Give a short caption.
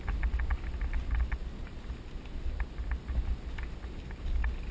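Mountain bike ridden along a dirt singletrack, heard from an onboard camera: wind buffeting the microphone as a gusty low rumble, with the bike clattering and clicking over bumps and roots in the trail.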